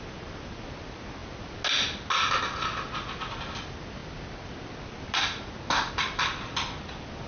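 A small thrown object strikes hard surfaces: a sharp knock about one and a half seconds in, a second half a second later with a short ringing decay, then a run of lighter knocks and bounces about three seconds later.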